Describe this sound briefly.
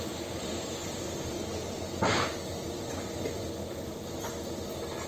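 Steady hiss of a TIG (argon) welding arc on a steel pipe.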